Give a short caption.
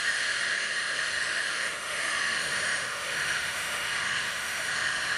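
Parting tool cutting into a wood blank spinning on a lathe at about 1400 RPM: a steady scraping hiss as the diameter is reduced to a caliper setting.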